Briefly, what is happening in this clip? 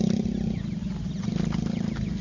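Grey francolin chicks peeping.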